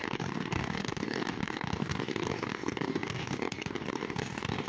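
Aerial fireworks display: shells bursting in quick succession, a dense, unbroken run of bangs and crackle.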